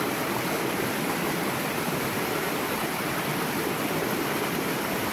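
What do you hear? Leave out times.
Shallow mountain stream rushing over rock slabs and small cascades: a steady, unbroken wash of water.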